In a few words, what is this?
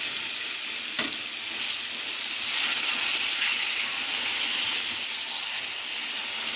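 frying food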